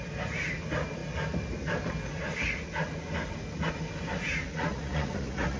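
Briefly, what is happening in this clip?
Small narrow-gauge saddle-tank steam locomotive working slowly with a short train of wagons: steady chuffing and hissing of steam.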